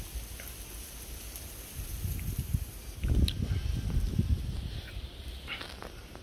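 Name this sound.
wind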